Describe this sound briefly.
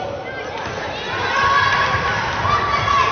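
A futsal ball being kicked and bouncing on a sports hall's wooden floor, with repeated sharp knocks among shouting voices of players and onlookers.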